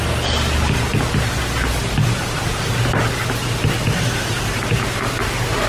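Apple Pencil tip tapping and stroking on an iPad's glass screen while writing Japanese characters: light, irregular ticks, the sharpest about three seconds in and a quick cluster near the end, over a steady low hum.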